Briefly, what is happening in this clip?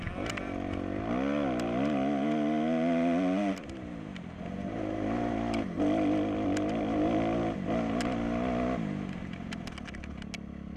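Dirt bike engine under race throttle, revving up and falling back again and again as it is ridden hard through corners and gear changes, with sharp clicks and clatter throughout.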